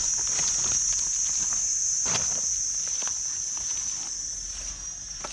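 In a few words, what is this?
insects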